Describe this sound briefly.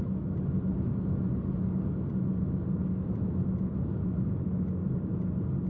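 Steady engine drone and road noise inside a moving vehicle.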